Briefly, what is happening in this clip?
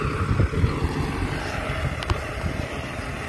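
Ram dually pickup towing a loaded flatbed trailer driving past on the road.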